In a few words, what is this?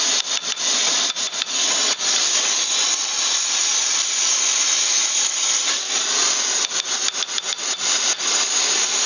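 hand file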